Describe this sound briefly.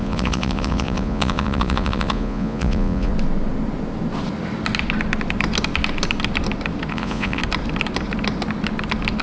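Typing sound test on a stock Yunzii IF98 full-size mechanical keyboard with Gateron Yellow linear switches: fast continuous keystrokes and space bar presses.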